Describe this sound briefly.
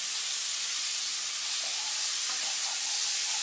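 Chicken pieces frying in hot oil in a stir-fry pan, a steady sizzle, with a wooden spoon stirring them around the pan.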